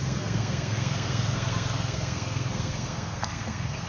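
Steady outdoor background noise: a low rumble with a hiss over it, and one faint click near the end.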